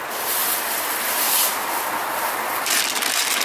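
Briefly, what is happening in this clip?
Water running and splashing into a large stainless steel pan, a steady hissing flow that changes level abruptly several times.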